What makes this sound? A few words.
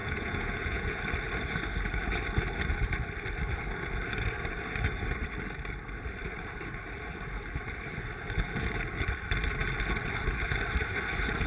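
toy train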